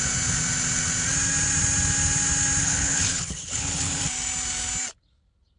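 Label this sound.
electric drill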